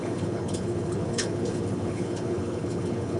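A few faint, light clicks and ticks as yarn loops are hooked by hand onto the metal latch needles of a Singer knitting machine, one a little sharper about one and a half seconds in, over a faint steady hum.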